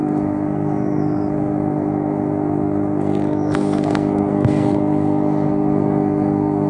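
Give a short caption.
Aquarium pump humming steadily over faint water noise.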